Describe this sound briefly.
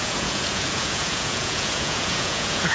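Steady rush of water running down a water slide.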